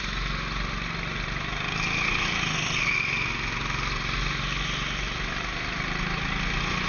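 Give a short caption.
Go-kart engine running at speed beneath the onboard camera, its note rising and falling as the driver works the throttle through the corners.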